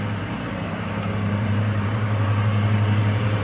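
A steady low mechanical hum, as of a motor or fan running, rising a little in the middle.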